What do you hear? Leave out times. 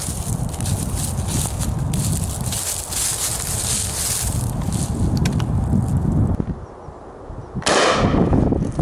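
A Winchester SXP pump-action shotgun firing 36-gram number 4 cartridges in a rapid string.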